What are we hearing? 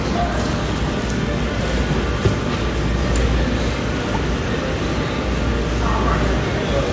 Sound effects > Human sounds and actions
A grocery store checkout area.